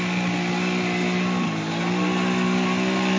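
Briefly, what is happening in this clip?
Kawasaki Bayou 220 two-wheel-drive ATV's single-cylinder four-stroke engine revving up and running hard under load through mud.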